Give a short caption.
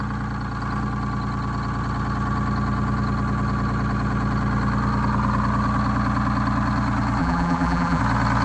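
Detroit Diesel 6-71 inline-six two-stroke diesel being revved up and down several times.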